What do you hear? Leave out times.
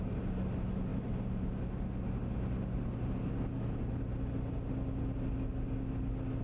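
Car engine and road noise heard from inside the cabin while driving at a steady speed: a steady low hum with a noisy rush.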